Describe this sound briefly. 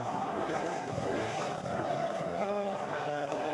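Formula Offroad hillclimb car's engine revving hard at full throttle on a steep sand climb.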